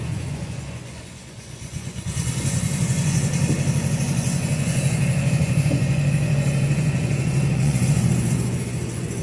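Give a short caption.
A vehicle engine running at a steady idle.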